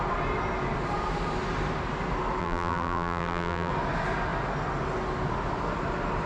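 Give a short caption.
Ice hockey rink ambience during play: a steady din of skates on the ice and arena noise, with a few sharp clacks.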